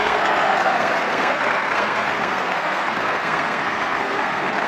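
Large audience applauding steadily, a dense even clapping with no voice over it.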